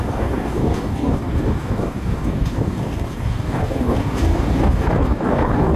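Motorcycle riding over a rough, stony gravel track: engine rumble with wind buffeting the microphone and short knocks and rattles from the bumps, getting louder about four and a half seconds in.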